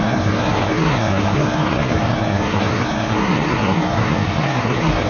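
Continuous groundnut frying machine and its mesh-belt conveyor running: a steady mechanical hum under an even wash of noise, unchanging throughout.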